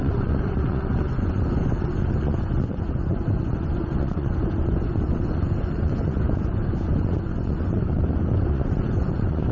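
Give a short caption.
Wind buffeting the microphone of a camera mounted on a moving bicycle: a loud, steady low rumble without breaks.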